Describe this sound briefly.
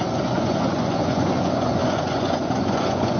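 Tracked combine harvester running steadily while cutting: the engine's drone mixed with the rattle of the reel, cutter bar and threshing machinery.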